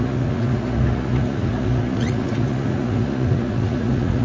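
Steady low hum with even background noise, and a faint brief high squeak about halfway through.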